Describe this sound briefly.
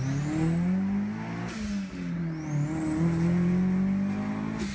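Turbocharged Hyundai Genesis Coupe 2.0T four-cylinder accelerating through the gears, heard from inside the cabin. The engine note climbs on each pull while the turbo spools with a rising whistle.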